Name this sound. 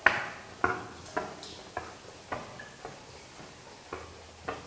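footsteps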